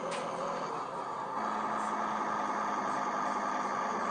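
Radio-controlled model tank running, its engine-sound unit putting out a steady diesel-like drone that grows louder about one and a half seconds in as the tank pivots round. A short click comes just after the start.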